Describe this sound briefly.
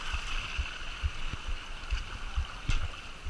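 Water lapping and slapping against a kayak's hull, heard as irregular dull low thumps over a steady hiss.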